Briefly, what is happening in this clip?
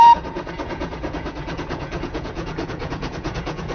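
Lancashire & Yorkshire Railway Class 21 'Pug' 0-4-0 saddle tank steam locomotive working past with a short goods train, its exhaust beating in a fast, even rhythm.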